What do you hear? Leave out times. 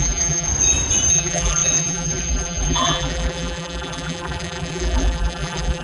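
Street traffic rumbling as cars drive uphill close by.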